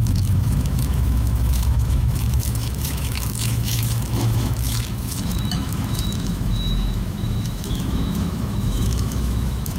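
Thick chocolate brownie batter being stirred and folded in a glass bowl with a whisk and then a silicone spatula: irregular wet squelching and scraping, busiest in the first half, over a low hum. A faint steady high tone comes in about five and a half seconds in.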